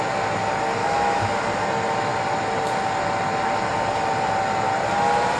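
Cooling fan of a Selco Genesis 140 inverter welder running with a steady whir and a faint steady tone. The pitch steps up slightly and it gets a little louder about four and a half seconds in. It is the sign that the welder's power supply is working again after the repair.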